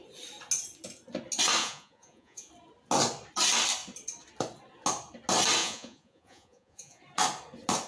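A slotted ladle stirring and scraping cooked rice around a metal pot, mixing in tamarind paste. It comes as a run of irregular scraping strokes, one or two a second.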